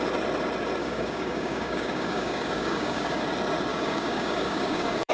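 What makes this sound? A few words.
camp stove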